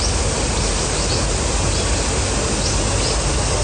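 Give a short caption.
Small birds chirping.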